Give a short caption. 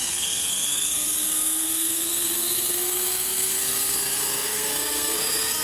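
Radio-controlled scale MD500D helicopter spooling up.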